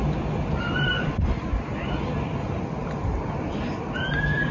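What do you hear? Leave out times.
Drawn-out, wavering animal calls that rise and fall in pitch.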